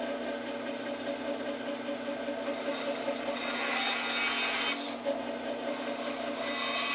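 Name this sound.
disc sander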